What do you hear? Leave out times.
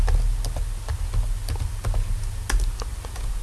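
Typing on a computer keyboard.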